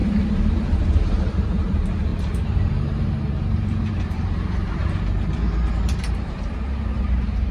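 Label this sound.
car engine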